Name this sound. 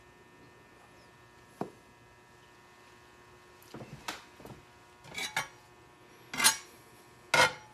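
spatula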